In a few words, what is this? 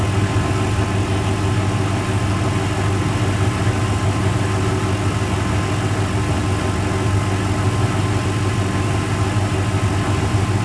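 washing machine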